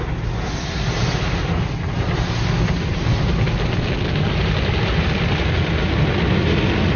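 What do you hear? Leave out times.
The water spray and spinning cloth brushes of an automatic tunnel car wash working over the car, heard from inside the closed cabin.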